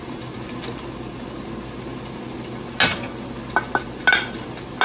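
Wooden spatula knocking against a glass bowl as shredded cheese is scraped out of it into a pot: about six sharp clacks, starting about three seconds in, the loudest a little after four seconds.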